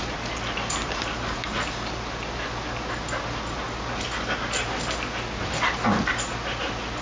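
Dogs play-fighting: scattered light clicks and scuffling. About two-thirds of the way through comes a short dog vocal sound, the loudest moment, with a smaller one near the end.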